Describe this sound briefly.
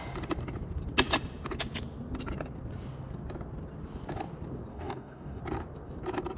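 Channel-lock pliers working a threadlocked down-rod coupler off a ceiling fan motor's threaded shaft: irregular metallic clicks, ticks and scrapes as the jaws grip, slip and are reset.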